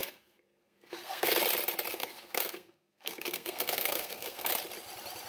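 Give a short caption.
Cordless impact wrench hammering on the nut of a scooter's CVT drive pulley, turning the pulley: three short bursts.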